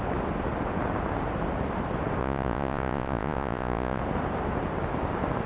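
Steady, even background hiss and rumble with no distinct events, the noise floor of an old film soundtrack between stretches of narration.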